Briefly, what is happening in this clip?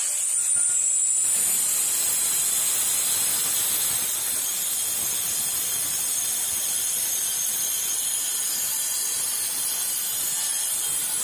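Angle grinder fitted with a GRAFF Black Professional diamond cutting disc, cutting a curved line through thin painted sheet steel.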